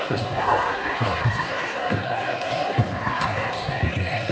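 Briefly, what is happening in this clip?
A basketball being dribbled on a hardwood gym floor, short repeated thuds under the murmur of a crowd in a large echoing gym.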